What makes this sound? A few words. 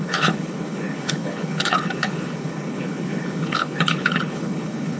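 pliers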